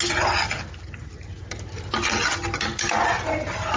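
Metal ladle stirring thick vegetable kurma in a pressure cooker pot, scraping and knocking against the pot in three short bouts; the sharpest knocks come in the second half.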